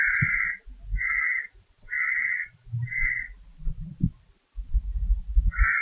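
A bird giving harsh calls: four in a row at about one a second, then another near the end. Faint low knocks and rumbles sound beneath them.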